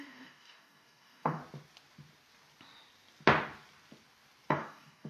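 Three sharp knocks, the middle one the loudest, with fainter taps between, as a glass bowl of sausage-meat mixture is kneaded by hand on a wooden worktop.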